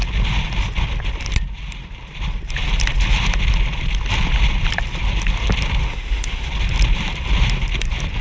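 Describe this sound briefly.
Wind rushing over the microphone of a camera riding on a harness-racing sulky at speed, mixed with the horse's hoofbeats and the sulky wheels crackling over the dirt track.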